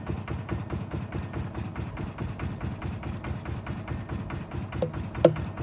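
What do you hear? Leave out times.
Hammer blows on nails driven into a tree trunk to fix a metal sign.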